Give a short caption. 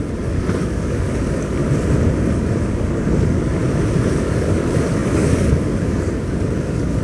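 Wind buffeting the microphone over the wash of open water.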